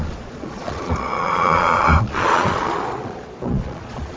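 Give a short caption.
Muffled low underwater rumble.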